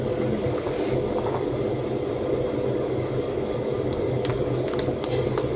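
Steady low background hum, with a few faint clicks of hands handling a scrapbook album and its metal binder rings.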